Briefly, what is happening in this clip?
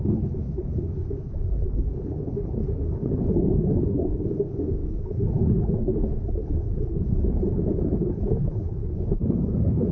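Underwater sound through an action camera's waterproof housing: a muffled, low rumble and gurgle of water and scuba divers' exhaled regulator bubbles, rising and falling unevenly.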